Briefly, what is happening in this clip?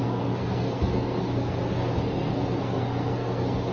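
Mexico City Metro NM-79 rubber-tyred train heard from inside the car while running: an even rumble with a strong, steady low hum.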